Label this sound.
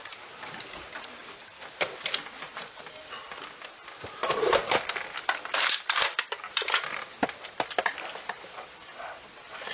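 handling noise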